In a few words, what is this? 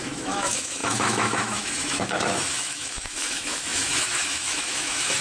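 frying food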